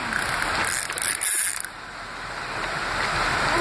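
Fishing reel working while a hooked carp is played: the reel's mechanism clicking and whirring, over the river's flow, with a brief louder stretch about one and a half seconds in.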